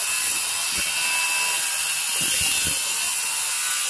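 A power tool running steadily with a high whine, with a few faint knocks.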